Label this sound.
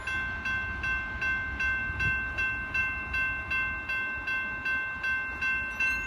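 freight train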